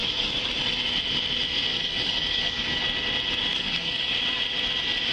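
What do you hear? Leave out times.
Sikorsky UH-60 Black Hawk helicopter running on the ground for an engine test: a steady high turbine whine.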